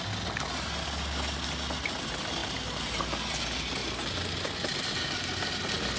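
Battery-powered ride-on toy car driving along a concrete path: a steady whir from its electric motor and the rumble of its hard plastic wheels on the pavement.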